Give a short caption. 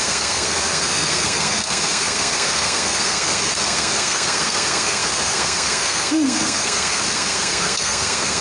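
Heavy rain falling steadily, a dense, even hiss, in strong wind.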